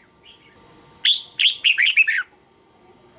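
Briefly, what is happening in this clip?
Red-whiskered bulbul singing.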